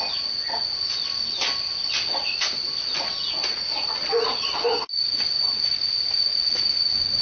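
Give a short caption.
Outdoor farmyard ambience: a steady high-pitched insect drone with many short, falling bird chirps repeating throughout.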